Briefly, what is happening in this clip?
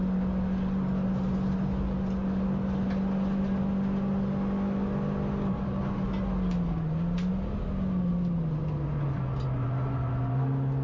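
Racing Mini's engine running hard.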